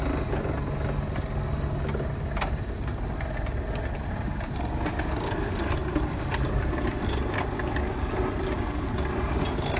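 Brass HO-scale model of a D&RGW 4-6-6-4 Challenger steam locomotive (OMI, built by Ajin) running on track: a low, steady drone of its motor and gear drive, with light clicks of the wheels on the rails now and then. The gear noise is what the owner puts down to spur gears used in the first reduction stage of the drive.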